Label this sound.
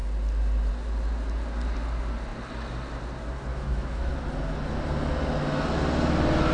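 rumble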